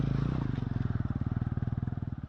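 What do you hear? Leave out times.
TVS Ronin's 225 cc single-cylinder engine running at a low, steady pitch as the motorcycle is ridden over a stony trail.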